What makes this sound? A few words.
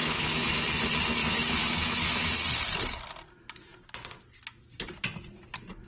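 power ratchet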